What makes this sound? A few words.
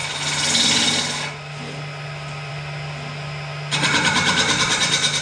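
wood lathe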